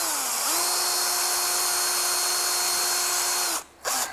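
Cordless drill spinning a 1-inch hole saw against steel angle iron. Its motor whine sags briefly under load about half a second in, holds steady for about three seconds, then stops, with a short burst just after. The hole saw is dull as hell and is barely cutting.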